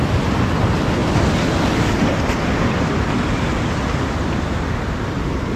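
Sea surf washing on a rocky shore, a steady rushing that swells about one and a half seconds in and eases off, with wind buffeting the microphone.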